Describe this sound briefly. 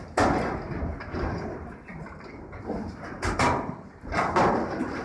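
Excavator's hydraulic demolition grapple tearing and crushing scrap metal and tanks: a series of loud metallic bangs and crunches at uneven intervals.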